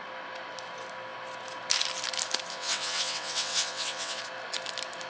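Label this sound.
plastic bag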